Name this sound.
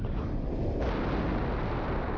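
wind noise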